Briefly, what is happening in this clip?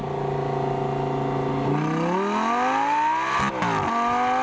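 Audi R8 V10's V10 engine through a VelocityAP Supersport stainless-steel X-pipe exhaust, heard from the back of the car on the move.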